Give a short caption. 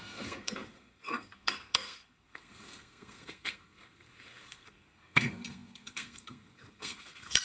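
Drill with a step bit cutting through square steel tubing in a vise, in short bursts.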